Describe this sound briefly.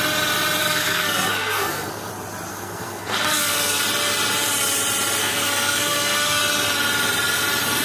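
Electric motor of a homemade wood lathe running with a steady whine.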